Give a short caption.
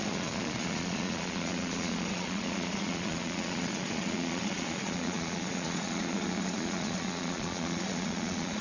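A steady low mechanical hum over an even hiss, the sound of a fan or motor running, with a couple of faint soft knocks.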